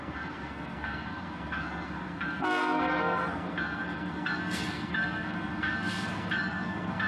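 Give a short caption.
A BNSF freight locomotive's air horn sounding the grade-crossing signal: two long blasts, one short.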